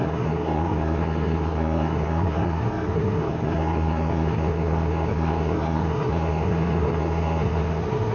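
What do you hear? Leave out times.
Motorhome on the road, a steady drone of engine and road noise.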